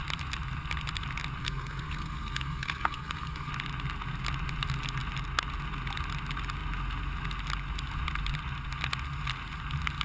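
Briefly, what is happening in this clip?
Rain and road noise picked up by a rain-spattered camera moving along a wet street: a steady rushing.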